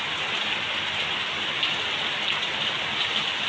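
Heavy rain falling, a steady dense hiss with a couple of louder single drop hits around the middle.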